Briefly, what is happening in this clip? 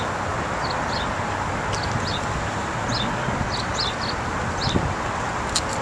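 Outdoor parking-lot ambience: a steady hum of distant traffic with small birds chirping in short, high calls throughout.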